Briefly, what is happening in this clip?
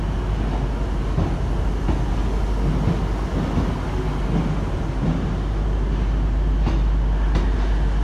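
Northern Class 153 and Class 150 diesel multiple units pulling away from the platform, their underfloor diesel engines and wheels rumbling as they move off.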